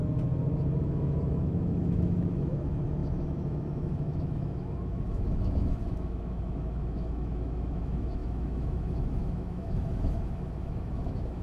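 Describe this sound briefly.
MAN NÜ 280 city bus with a ZF automatic gearbox, running under way with a steady low rumble.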